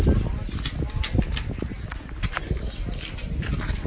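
Open-air walking ambience: a low rumble of wind on the microphone, irregular clicks and footsteps, and faint voices in the background.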